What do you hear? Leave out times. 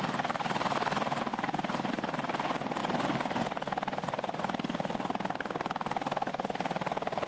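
AH-64 Apache attack helicopters running at close range: the steady noise of the twin-turboshaft engines and rotors.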